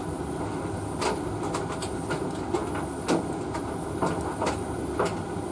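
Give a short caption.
Hoover VTV581NC vented tumble dryer running: a steady drone of the motor and drum, with irregular light clicks and knocks as the clothes tumble inside.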